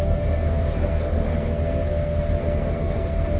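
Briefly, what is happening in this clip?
Steady low rumble and a faint steady drone inside the passenger saloon of a moving diesel multiple-unit train.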